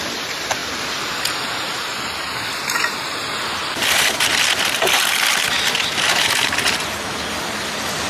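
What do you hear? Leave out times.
Steady outdoor background hiss.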